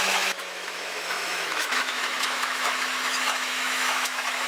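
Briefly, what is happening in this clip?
Museum railway's diesel locomotive running and hauling the train, its steady engine note stepping up and down in pitch several times over a continuous noise of the wheels on the rails.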